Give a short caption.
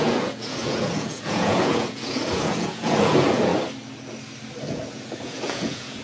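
Truck-mounted carpet extractor's cleaning wand being stroked over carpet.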